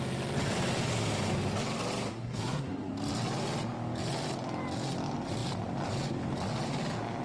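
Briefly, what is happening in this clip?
Mud truck engines revving hard as they plow through a mud bog, the pitch rising and falling with the throttle, over a steady wash of churning mud and water.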